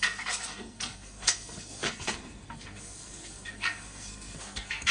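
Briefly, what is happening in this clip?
Irregular metallic clinks and knocks as steel frame parts and loose screws are handled while assembling a roller heat transfer press, over a steady low hum.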